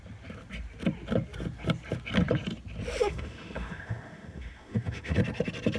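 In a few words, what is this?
knife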